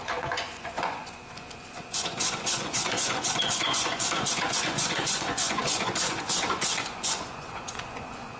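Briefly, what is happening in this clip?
Socket ratchet clicking in quick, even runs as it is worked back and forth, tightening the battery hold-down nut.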